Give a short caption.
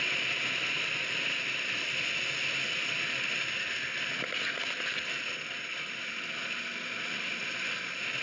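Wind and road noise from a motorcycle on the move, heard through a camera mounted on the bike, growing quieter as the bike slows.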